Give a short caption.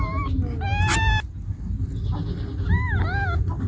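Newborn kittens mewing for their mother.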